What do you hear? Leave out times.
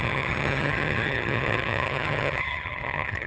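Electric RC car's brushless motor whining, its pitch rising and falling with the throttle, over a low rumble of tyre noise, picked up by a camera mounted on the car.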